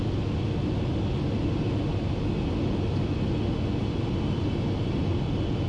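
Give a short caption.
Steady cabin noise of a Boeing 747-8i in flight, heard from a seat over the wing.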